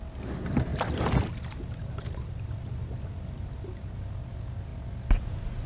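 Water splashing about half a second in as a released redfish kicks free beside a kayak, over a steady low hum. One sharp knock near the end.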